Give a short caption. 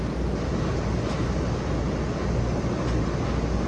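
A stainless-steel potato washing machine running: a steady mechanical rumble over a constant low hum.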